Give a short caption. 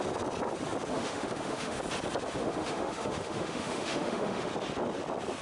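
Steam locomotive No. 85, a 4-4-0, running slowly with its carriages, mixed with steady wind buffeting the microphone.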